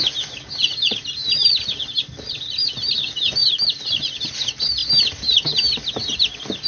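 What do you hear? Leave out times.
A brood of young chickens peeping and cheeping nonstop, many short high calls overlapping as they feed together.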